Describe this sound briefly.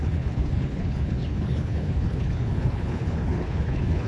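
Steady low outdoor rumble.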